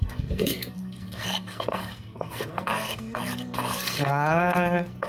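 Metal spoon clinking and scraping against a stainless steel mixing bowl as milk is poured into pancake batter and stirred in. A short pitched vocal sound, rising then held, comes about four seconds in.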